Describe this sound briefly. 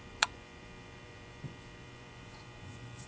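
Steady electrical mains hum with a stack of buzzing overtones.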